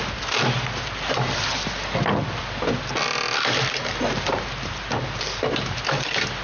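Hand tools working a wooden beam: irregular sharp knocks and cracks of wood, with one longer rasping scrape about halfway through.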